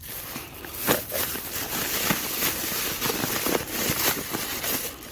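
Plastic bags rustling and crinkling as a hand digs into and pulls open a black plastic trash bag beside a woven plastic tote, in irregular crackles.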